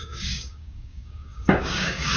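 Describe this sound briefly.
Chef's knife drawn through a raw pork shoulder on a plastic cutting board, a few slicing strokes scraping.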